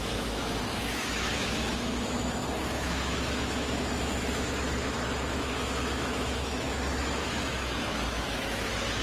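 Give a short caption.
Diesel locomotive (EMD Geep) engine running with a heavy low drone as a work train of gondola cars rolls past. A thin high whine slowly rises and falls over it.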